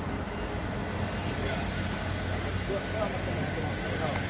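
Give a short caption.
Steady low mechanical hum with faint steady high tones, like a machine or engine running, under quiet talking.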